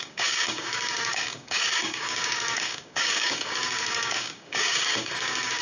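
Rotary dial of an antique candlestick telephone being dialed digit after digit, four times: each pull-around is followed by the dial spinning back with a run of rapid, even pulse clicks, about ten a second. Each click train is the dial pulsing out one digit on the line.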